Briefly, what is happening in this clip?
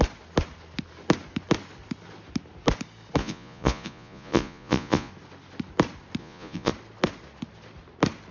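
Hallmark Fireworks Bad Blood 68-shot barrage firing in quick succession: a long run of sharp bangs from shots and bursts.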